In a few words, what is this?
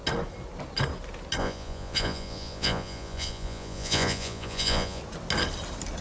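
knocking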